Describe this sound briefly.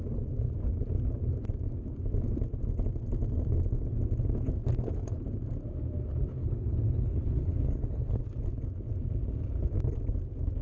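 Wind buffeting the microphone of a camera riding along on a moving mountain bike: a steady, loud low rumble, with scattered short knocks and rattles from the bike over the ground.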